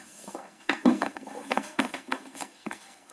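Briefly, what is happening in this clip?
A string of clinks, knocks and handling noises.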